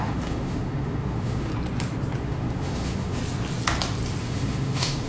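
Plastic takeout lid and packaging being handled on a table: a few light clicks and taps scattered through, over a low steady room hum.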